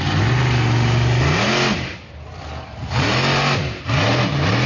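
Monster truck engine held at high revs for about two seconds, then easing off and revved up and down three times in quick blips.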